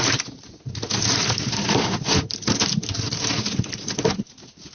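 Aluminium foil tape crinkling and tearing as a refrigerator's coolant lines are ripped out of the foam insulation in the cabinet's side wall, with irregular crackles and one sharp snap midway.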